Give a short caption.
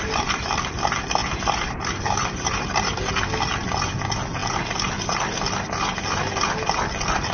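Spatula stirring quickly through a hot, bubbling mixture of milk, sugar and wheat flour in a steel pan, a steady run of small wet scrapes and ticks. The stirring is fast to keep the flour from forming lumps.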